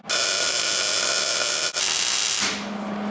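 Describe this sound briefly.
Plasma cutter and arc welder working steel plate.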